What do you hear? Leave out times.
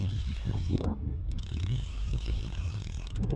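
Wind buffeting the microphone in a steady low rumble, with the hiss of a choppy sea around a drifting boat.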